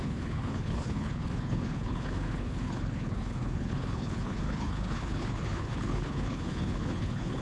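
Motorcycle underway: its engine running steadily under continuous road noise, loud and unbroken.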